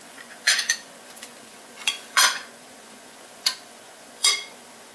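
A spoon clinking against glass and ceramic dishes six times, in short sharp knocks, while sauce is scooped out and dropped into a ceramic baking dish. The louder clinks come about two and a half seconds in and near the end.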